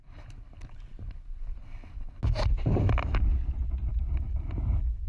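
Wind buffeting the microphone over a steady low rumble of water against a small skiff's hull, with a loud burst of splashing about two and a half seconds in as a hooked fish thrashes at the surface.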